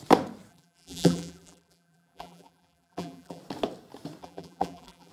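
Small cardboard boxes of trading cards being handled and set down on a desk: a series of separate knocks and thuds, the loudest about a second in, with a cluster of lighter knocks a couple of seconds later.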